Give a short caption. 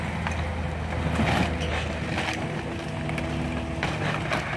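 Heavy machinery engine running steadily while the house's wood cracks, splinters and is crushed.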